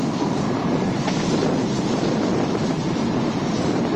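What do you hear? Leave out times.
The Sangritana's Stanga-TIBB electric railcar ALe 09 running at speed.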